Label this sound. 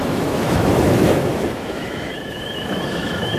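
waves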